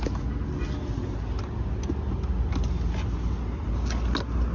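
Clicks and light knocks as an umbrella is drawn out of its holder in the edge of a Rolls-Royce Spectre's door, the sharpest just after the start and about four seconds in, over a steady low rumble.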